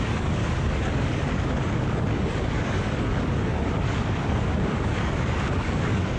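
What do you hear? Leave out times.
Steady rush of wind on the microphone of a Kawasaki Ninja 400 riding at road speed, with engine and tyre noise underneath. It is an even, unbroken noise, heaviest in the low end.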